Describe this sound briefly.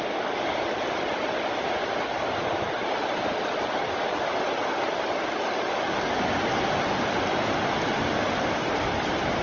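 Heavy downpour: a steady, dense hiss of rain.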